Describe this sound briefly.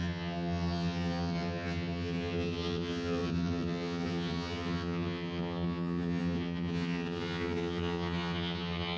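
Several flat-track racing motorcycles running hard around a dirt oval together, engines revving up and easing off through the turns, their pitches rising and falling as the bikes pass.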